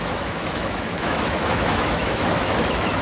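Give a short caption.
Steady rain falling.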